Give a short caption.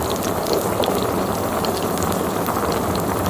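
Food sizzling on an electric grill plate beside a hotpot of soup bubbling at the boil.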